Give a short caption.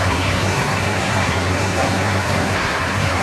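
SUZ 500 track-renewal train rolling slowly along the rail while working: its machinery runs with a steady loud noise and a low hum.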